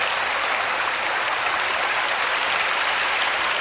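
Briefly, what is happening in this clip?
Shallow creek water rippling over stones in a riffle.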